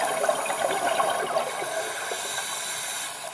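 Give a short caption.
Scuba diver breathing through a regulator, heard underwater: a hissing inhalation alternating with a stretch of bubbling, crackling exhalation, about four breaths in all.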